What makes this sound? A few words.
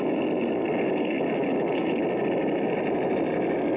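RC truck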